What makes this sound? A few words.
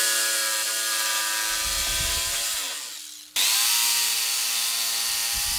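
jigsaw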